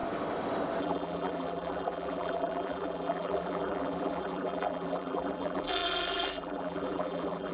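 Cab of a British Rail Class 87 electric locomotive at speed: steady rumble of wheels on rail and running gear, with a faint steady tone. A little before the end a single-note horn toot sounds once, lasting under a second.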